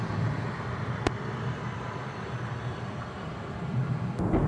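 Outdoor urban field recording: a steady low rumble, with one sharp click just over half a second in and a sudden, deeper swell of the rumble near the end.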